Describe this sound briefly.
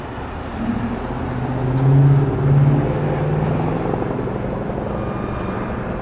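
Convoy of vehicles, black SUVs and an ambulance, driving past with engines running.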